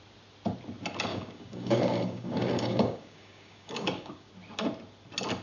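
A homemade quick-release vice mechanism worked by hand: a steel threaded rod turning and sliding in its welded steel housing. Metal clicks and clunks come as the half nut engages the threads, wedges tight and is knocked back out by its tab, with a longer scraping rattle in the middle.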